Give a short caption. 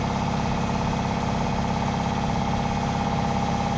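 Belt-driven Harbor Freight 3 hp air compressor pump, turned by a 2 hp electric motor, running steadily as it builds tank pressure toward its 145 psi cut-out.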